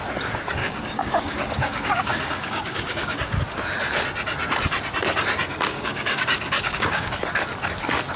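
A dog panting hard in quick rhythmic breaths, with scattered sharp clicks.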